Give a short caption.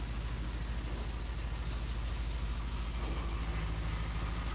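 Automatic odd-form component insertion machine running: a steady mechanical hum under a dense hiss.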